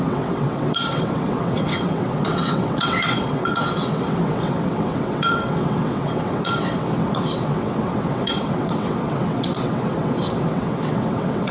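A metal spoon clinking and scraping against a bowl as chili is scooped up, about a dozen short, irregular clinks with a brief ring.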